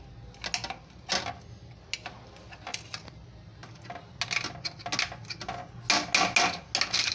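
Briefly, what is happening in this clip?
A hardened sheet of jaggery brittle (gur gachak) being struck and cracked apart in a glass bowl.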